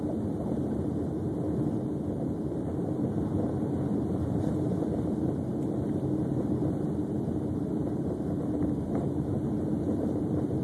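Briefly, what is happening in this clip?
Steady drone of a car driving along at an even speed, with engine hum and tyre and road rumble heard from inside the cabin.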